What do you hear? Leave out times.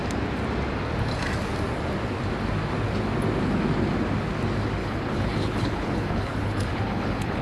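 Wood fire burning in a pizza oven.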